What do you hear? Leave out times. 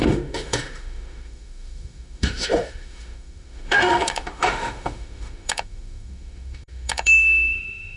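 Dishes and cookware being handled: scattered clinks and knocks as a plate, an aluminium pot and clay pots are moved and set down.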